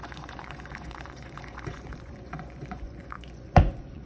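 Boiled water pouring onto dry red kidney beans in a metal pot to soak them, the pour trailing off about halfway through. Two sharp knocks near the end.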